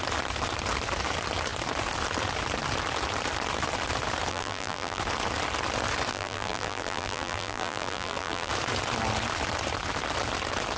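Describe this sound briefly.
Steady rain falling, a dense patter of countless small drop hits.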